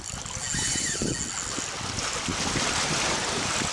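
Sea water washing against the rocks of a breakwater: a hiss that swells about a second in and eases off near the end, with a few low knocks.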